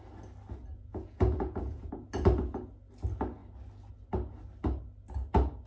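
Kitchen utensil and dishware knocks and clinks: a string of irregular sharp taps against a bowl, about half a dozen of them loud, over a steady low hum.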